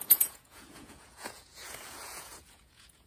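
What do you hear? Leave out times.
Rustling and scraping of a paper tissue and clothing being handled by a chimpanzee, in two noisy stretches.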